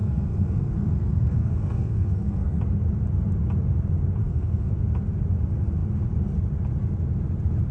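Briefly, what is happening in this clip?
Boeing 787-9's Rolls-Royce Trent 1000 turbofan engines at takeoff thrust, heard inside the cabin as a loud, steady rumble of engines and runway through the takeoff roll.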